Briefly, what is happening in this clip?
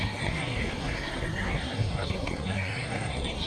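Small birds chirping in quick repeated notes over a steady low outdoor background noise.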